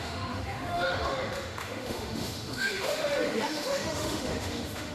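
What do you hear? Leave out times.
Basketball bouncing on a hardwood gym floor during play, with players' and onlookers' voices calling out, all echoing in the large hall.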